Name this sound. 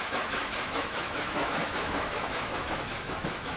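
steam locomotive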